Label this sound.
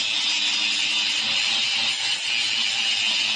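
angle grinder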